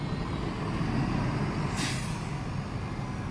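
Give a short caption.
City buses driving past one after another, their diesel engines running steadily.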